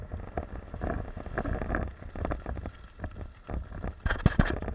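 Mountain bike descending a rough gravel and dirt trail: tyres crunching over loose stones and the bike rattling over bumps, with a steady rumble of wind on the microphone. A burst of louder, sharper knocks comes about four and a half seconds in.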